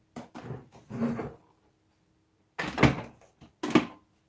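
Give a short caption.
Hard plastic clunks and clicks of a Ninja Auto-iQ blender: the lid being pressed and latched onto the loaded pitcher.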